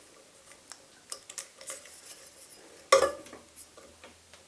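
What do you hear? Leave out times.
Hands handling a plastic ceiling-fan trim cover and threading wires through it: scattered light clicks and rustles, with a few sharper knocks.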